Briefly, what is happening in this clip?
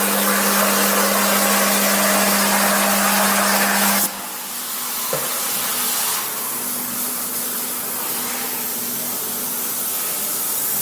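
CNC plasma cutter's arc cutting 2 mm mild steel.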